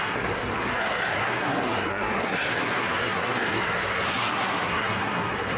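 Ice hockey play: skates scraping and carving on the rink ice as a steady rush of noise, with sharp clacks of sticks or puck about a second and two and a half seconds in.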